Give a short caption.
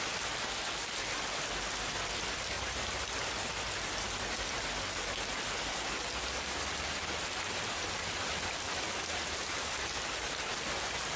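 Steady faint hiss, strongest in the high end, with scattered tiny ticks and no change throughout.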